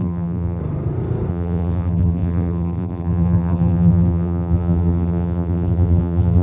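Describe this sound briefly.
Yamaha SZ motorcycle's single-cylinder engine running at low road speed, mixed with road and wind noise. The sound swells louder a few times as the throttle is opened.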